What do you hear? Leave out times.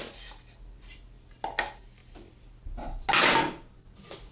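Knocks, clacks and short scrapes from handling a table saw's fence and small boards on the saw's steel table.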